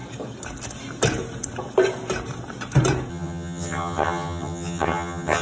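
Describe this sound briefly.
A wooden spoon knocking and scraping against a nonstick frying pan as paneer cubes are pushed off it into a steel pot of curry, with the pan's rim clinking against the pot.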